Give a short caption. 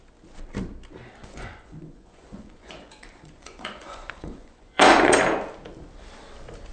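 Scattered soft knocks, clicks and rustles of hands working at rope bindings against a wooden chair.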